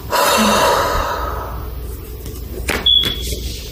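A long breathy sigh that fades away, followed near the end by two light clicks of tarot cards being handled.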